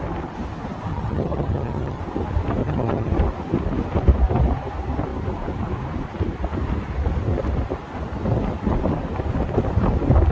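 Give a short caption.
Wind buffeting the microphone in uneven gusts, a low rumble that rises and falls, over the noise of heavy road traffic.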